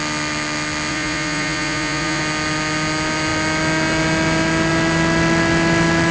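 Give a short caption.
Tek Sumo foam flying wing's electric motor and propeller whining steadily, heard from the camera on the airframe.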